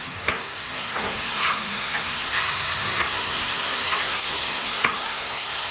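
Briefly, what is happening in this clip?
Thin-sliced roast beef sizzling on a steel flat-top griddle while it is chopped and scraped with metal spatulas, with about a dozen sharp, irregular clacks of the blades striking the griddle.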